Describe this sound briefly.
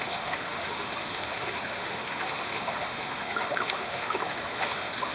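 Shallow river water flowing, a steady rushing and trickling with fine crackling throughout.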